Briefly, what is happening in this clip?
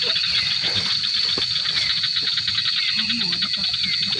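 Steady night chorus of insects, a high rapid trill.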